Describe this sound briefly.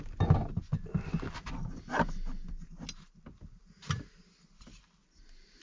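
Irregular clicks, clinks and rubbing of metal camp cooking gear being handled.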